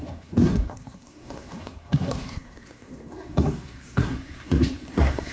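Footsteps on a plank floor: about seven uneven steps, the first the loudest.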